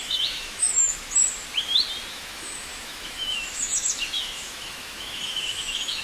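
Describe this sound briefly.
Small birds chirping and trilling: many short, high calls that come in clusters, some quick and warbling, over a faint steady hiss.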